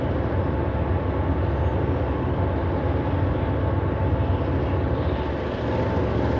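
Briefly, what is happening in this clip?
St. Maries River Railroad diesel locomotives hauling a lumber train, engines rumbling as the train rolls past, growing louder as it nears.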